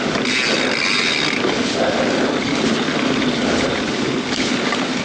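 Mountain bike riding along a trail: a steady rushing noise of tyres over dirt and rock, with a few sharp clicks and knocks from the bike.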